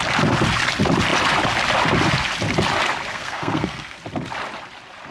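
A rowing boat on the water: repeated splashing strokes over rushing water, fading out over the last few seconds.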